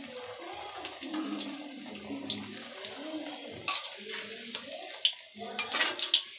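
A large bottle-gourd and gram-flour kofta deep-frying in hot oil in a kadhai: steady sizzling and bubbling, with sharp crackles and a few clinks of a metal slotted spoon against the pan.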